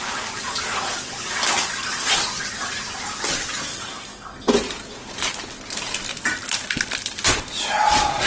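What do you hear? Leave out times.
Water running steadily from a tap while something is washed by hand under it, with irregular splashes and knocks.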